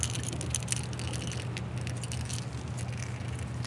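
Heddon Super Spook Jr topwater plug with its metal treble hooks clicking and rattling in quick, irregular clatters while it is worked free from a smallmouth bass's lip. The rattles inside the lure shake as it is handled. A steady low background noise runs underneath.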